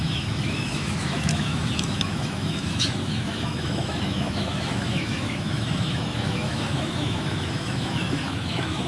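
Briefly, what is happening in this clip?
Garden ambience: many short bird calls over a steady low hum, with a few faint clicks.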